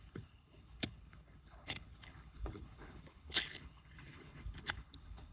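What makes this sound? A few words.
knife cutting wood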